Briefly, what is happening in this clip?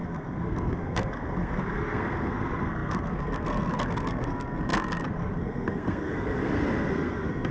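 Steady wind and road rush from a camera mounted on a moving tandem bicycle, with scattered sharp clicks and knocks as the wheels run over cracks and bumps in the asphalt.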